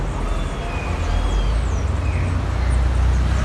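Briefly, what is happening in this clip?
Low steady rumble of street traffic, with an engine passing now and then and a few faint high chirps.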